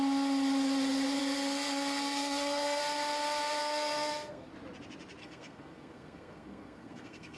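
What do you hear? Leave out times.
Ship's steam whistle blowing one long, low blast with a rush of steam hiss, its pitch creeping slightly upward.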